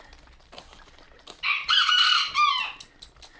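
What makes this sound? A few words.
rooster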